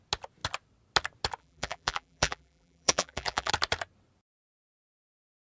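Keyboard keys typed in quick, uneven bursts, about two dozen sharp clicks. The typing stops a little before the end.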